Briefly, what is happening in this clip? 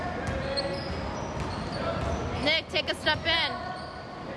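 Basketballs bouncing on a hardwood gym floor during play, with players' voices and shoe squeaks echoing in the large hall.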